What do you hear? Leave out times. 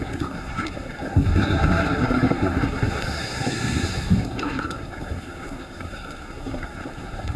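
Scuba diver breathing through a regulator underwater.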